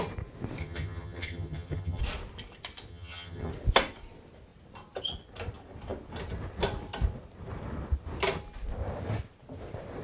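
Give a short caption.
Irregular knocks, taps and scrapes of a wooden workpiece and tools being handled and clamped down on a wooden workbench.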